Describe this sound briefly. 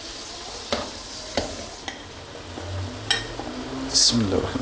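Onion and ginger-garlic paste frying in oil in a karahi, a steady low sizzle, as chopped tomatoes are tipped in and a steel ladle stirs and scrapes against the pan. Scattered clicks and scrapes from the ladle are heard over the sizzle.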